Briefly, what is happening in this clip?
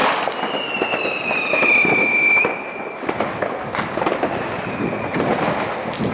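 New Year's Eve fireworks going off all around: a steady din of firecracker bangs and crackling, near and far.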